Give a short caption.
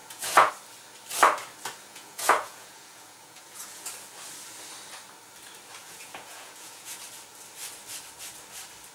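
Kitchen knife cutting an onion on a plastic cutting board.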